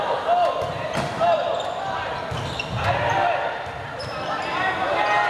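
A volleyball rally in an echoing sports hall: sneakers squeak on the wooden court, and the ball is struck sharply a couple of times, about half a second in and again about two and a half seconds in. Players and spectators shout and call over it.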